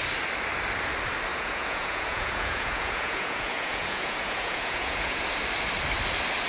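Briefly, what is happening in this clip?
Mountain stream running between snow-covered rocks, a steady rushing of water, with low rumbles of wind on the microphone.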